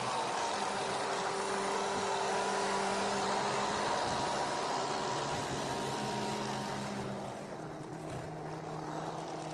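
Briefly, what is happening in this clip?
Case TV450 compact track loader's diesel engine running steadily as the machine travels.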